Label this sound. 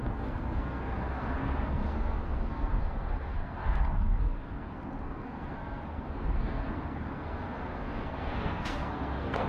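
jet engine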